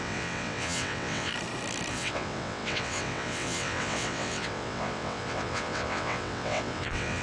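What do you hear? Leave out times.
A small electric motor whining faintly in four short spells, each switched on and off with a click.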